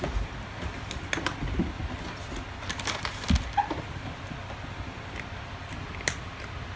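A cat chewing dry kibble: irregular crisp crunches, with a louder knock about three seconds in.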